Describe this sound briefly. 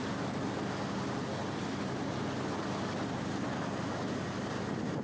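Steady rushing and churning of a wakesurf boat's breaking wake, over the low, even hum of the boat's engine running under way, with wind buffeting the microphone.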